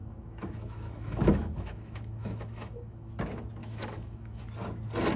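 Electric radiator fan assembly knocking and rattling as it is worked loose by hand, in several separate clunks, the loudest about a second in, over a steady low hum.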